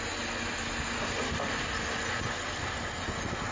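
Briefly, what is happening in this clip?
Heavy diesel engine of a Hitachi Zaxis 650 LC excavator running steadily as it digs gravel.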